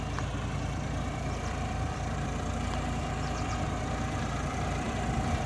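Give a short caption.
John Deere 5050E tractor's three-cylinder diesel engine running steadily under load while pulling a cassava planter, growing gradually louder as it approaches.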